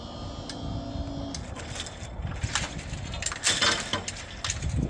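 Wind rumble on the microphone with a steady low hum that cuts out about one and a half seconds in, followed by a run of knocks and rustles, the loudest a sharp knock a little past halfway.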